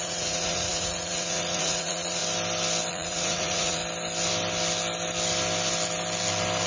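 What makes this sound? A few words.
pressure washer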